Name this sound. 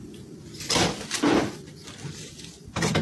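door knocking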